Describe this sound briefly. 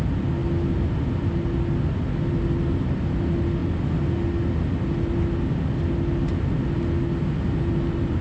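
Cabin noise of an Airbus A320-214 in flight, heard from a window seat: a steady rush of airflow over the drone of its CFM56 engines.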